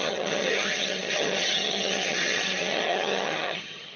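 Soundtrack of an anime episode: a dense, steady mix of score and action effects, which cuts off abruptly just before the end as playback stops.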